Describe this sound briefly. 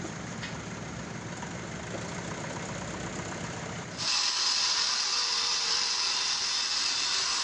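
Crane engine running with a low drone while it lifts a teak log.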